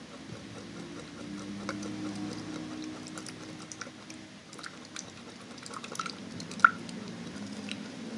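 Silicone spatula stirring milk and egg in a plastic measuring jug: soft wet sloshing with scattered light taps, and one sharper click nearly seven seconds in.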